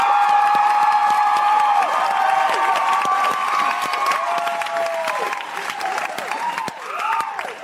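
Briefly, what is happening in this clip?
Theatre audience cheering.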